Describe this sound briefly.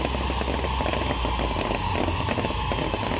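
Aerial fireworks display.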